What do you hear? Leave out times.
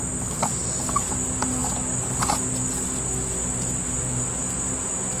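A steady high insect drone with a low hum beneath it, and a few faint light clicks as a black plastic drain tailpiece is turned by hand onto the drain of a stainless steel bowl sink.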